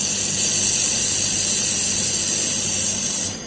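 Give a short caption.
1500 W Raycus handheld fiber laser welder running a weld along a stainless-steel T-joint.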